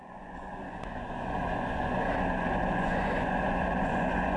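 Grundig Satellit 750 shortwave receiver on its telescopic whip antenna, tuned to Radio Australia on 12065 kHz. It plays a steady rush of static and interference with the announcer barely audible beneath it, the sign of poor reception on the whip. The noise swells up over the first couple of seconds, with a faint click about a second in.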